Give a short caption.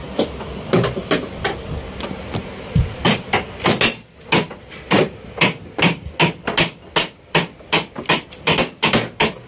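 Repeated hammer blows on the metal structure of an Airbus A320 cargo hold as a corroded stringer is knocked loose for removal.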